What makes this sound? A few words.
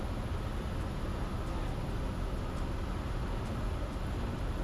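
bus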